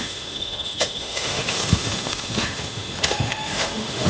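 Crickets trilling in a steady high continuous tone, with scattered light clicks and knocks over it.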